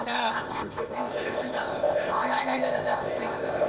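Chatter of several voices talking over one another at once, none standing out clearly.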